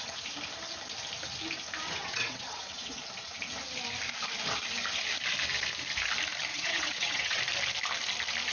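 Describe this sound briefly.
Paneer cubes frying in hot oil in a kadhai, a steady crackling sizzle.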